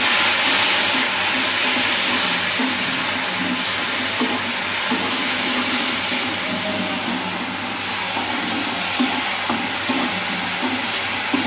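Onion paste and spices sizzling as they fry in hot mustard oil in a kadai. A spatula stirs through them, with short scrapes and taps against the pan, mostly in the second half.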